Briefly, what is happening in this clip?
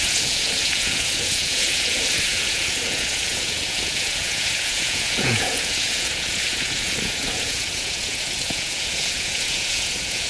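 Battered chicken pieces deep-frying in a pot of hot oil.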